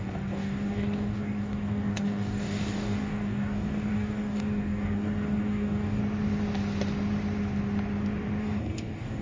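Yamaha 9.9 hp outboard motor running at a steady speed: an even hum over a low rumble, its pitch changing near the end.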